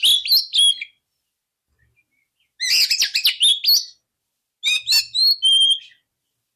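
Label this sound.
magpie-robin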